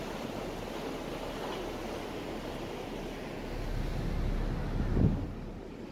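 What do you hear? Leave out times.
Wind buffeting the microphone and water rushing past on a ferry's open deck: a steady rushing noise.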